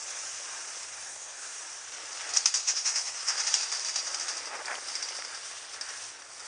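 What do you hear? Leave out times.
Skis sliding over snow while being pulled up a drag lift: a steady hiss.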